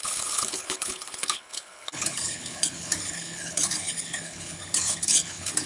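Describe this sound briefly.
Metal wire whisk stirring a liquid cream-and-egg custard base in a stainless steel saucepan, the wires scraping and ticking rapidly against the pan.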